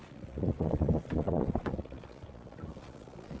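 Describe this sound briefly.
Boat motor running steadily with a low hum as the boat travels on the river, with two loud, irregular rumbling surges late on.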